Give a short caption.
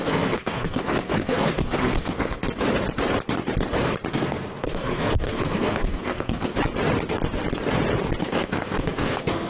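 Aerial fireworks display going off in a dense, continuous barrage of rapid bangs and crackling.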